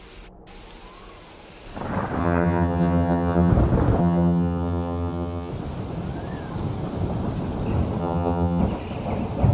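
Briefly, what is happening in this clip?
Thunderstorm: rain with rolling thunder.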